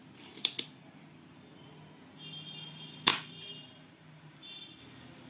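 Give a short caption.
Spring-loaded desoldering pump (solder sucker) working a solder joint on a circuit board.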